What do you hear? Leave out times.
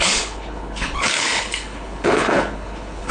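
A dog barking in short, scattered barks, mixed with sharp clicks and clatters as a plastic pet carrier and a metal hook latch on a wooden door are handled.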